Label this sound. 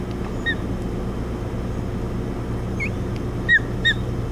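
osprey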